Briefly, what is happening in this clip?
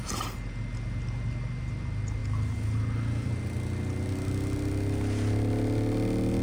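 Nemesis Audio NA-8T subwoofer playing a slow sine sweep in free air on clean, low power. Its low tone rises steadily in pitch from about 20 Hz and grows louder throughout, with faint overtones climbing with it. The driver is very quiet, with very little mechanical noise from the cone, spider and surround.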